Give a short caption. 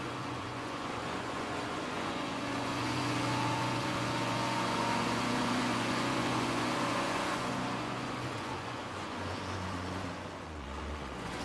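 BMW 330d race car's diesel engine heard from inside the cockpit at racing speed, the revs climbing and falling with gear changes, with wind and road noise.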